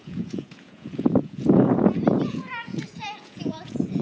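Children's voices talking, with a short burst of rough noise about two seconds in.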